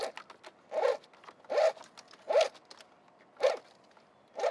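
Backup-camera wiring pulled hand over hand up through a slit rubber floor grommet: about six short rasping pulls, roughly one a second.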